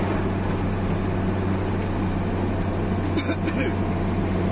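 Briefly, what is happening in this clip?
Steady engine drone and road noise inside a vehicle's cab while it cruises at an even speed.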